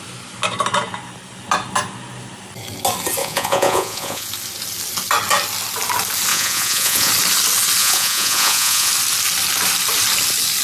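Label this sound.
frying pork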